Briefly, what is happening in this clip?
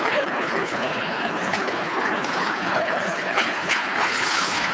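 Ice hockey game noise in an indoor rink: a steady din of spectators' voices and shouts, with frequent sharp knocks and thuds from sticks, puck and boards.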